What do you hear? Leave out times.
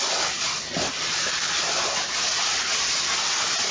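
Continuous scratchy rustling that swells and fades, with a few brief breaks.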